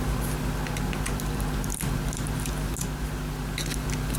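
Light, scattered clicks and rustles of small parts being handled: the spare screws, stuck down with Kapton tape, being picked out of an alarm clock's case. The clearest clicks come about two and three seconds in.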